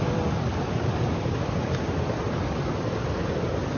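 Fast mountain stream rushing over rocks and a small cascade: a steady rush of running water.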